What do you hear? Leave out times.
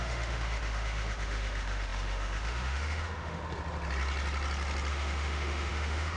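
Caterpillar D6 9U crawler dozer's diesel engine running loud and steady while the machine works.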